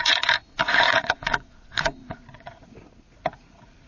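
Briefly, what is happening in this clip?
Handling noise on a scoped rifle.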